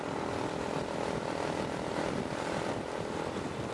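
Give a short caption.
Steady engine drone and road noise of a moving vehicle, heard from on board, with wind rushing over the microphone.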